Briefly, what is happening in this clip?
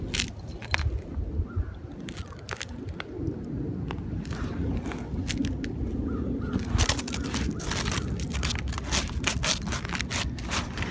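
A husky crunching and scraping at a crusty snow bank: scattered crackles.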